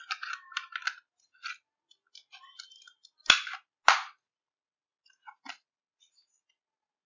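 Plastic battery cover of a Logitech MK345 wireless mouse pressed back into place, snapping shut with two loud clicks about half a second apart a little after three seconds in. Before it, light plastic rustling and small clicks from handling the mouse and cover.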